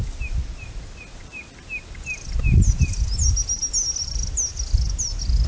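Wild birds calling: a run of short, down-slurred whistles, two or three a second, that stops about halfway. From about 1.5 seconds in, a second, much higher-pitched bird takes up a run of quick down-slurred notes over a steady high trill. Under the calls a low rumble swells from about halfway, with its loudest thump just under 2.5 seconds in.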